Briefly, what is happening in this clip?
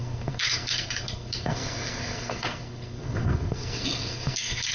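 Metallic clinks and clicks of a cylinder hone's stone holder being handled while its honing stones are changed for the next grit, over a steady low hum.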